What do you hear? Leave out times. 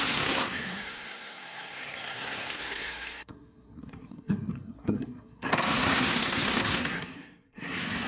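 Impact wrench running on the nut of the rear subframe bracket to remove it, in three runs.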